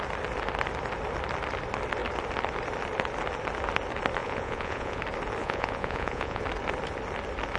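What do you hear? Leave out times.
Steady rain with a dense spatter of drop ticks.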